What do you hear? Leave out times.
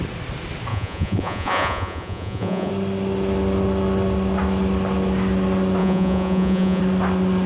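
Arm-over-arm rope pull: the rope is hauled hand over hand and a weighted sled drags across artificial turf.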